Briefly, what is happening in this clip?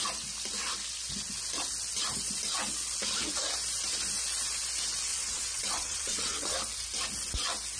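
Food sautéing in a pan: a steady sizzle, with a utensil scraping and tapping against the pan as it is stirred.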